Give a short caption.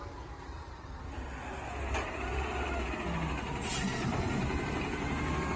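Autocar McNeilus ZR automated side-loader garbage truck working at the curb.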